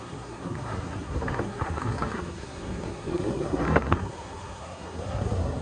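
Boat's outboard motors running at low speed with wind on the microphone, a steady low rumble, with a brief louder rush about three and a half seconds in.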